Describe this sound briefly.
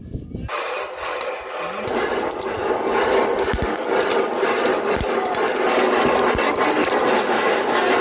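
Maize kernels rattling and popping in a flat iron roasting pan over a wood fire.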